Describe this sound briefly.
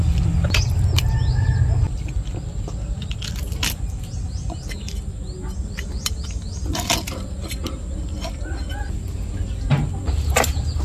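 Raw fish pieces being handled and mixed by hand in a stainless steel bowl.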